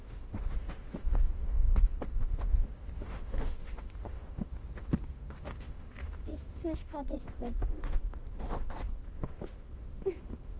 Capuchos Sintra, Lisbon, climb
Capuchos Convent, Sintra, Climbing rocks, leaves, children and adults talking